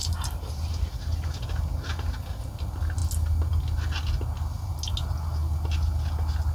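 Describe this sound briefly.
Close-miked chewing: soft wet mouth clicks and smacks as a person eats a forkful of food, over a steady low hum.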